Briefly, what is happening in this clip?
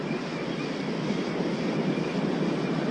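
Small waves breaking and washing up a sandy beach, a steady surf noise, with wind buffeting the microphone.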